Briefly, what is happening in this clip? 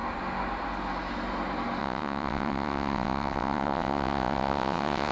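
Class 158 diesel multiple unit approaching and running past close by: a steady engine hum with wheel-on-rail noise, growing louder as it nears.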